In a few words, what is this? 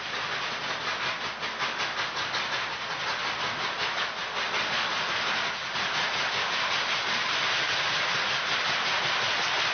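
steam locomotive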